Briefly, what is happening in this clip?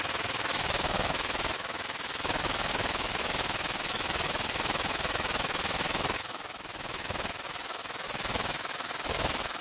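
Handheld angle grinder with a diamond disc cutting through a ceramic tile.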